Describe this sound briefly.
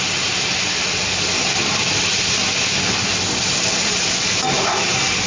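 Potato and long-bean sabzi sizzling steadily in a metal kadhai while it is stirred with a metal spatula.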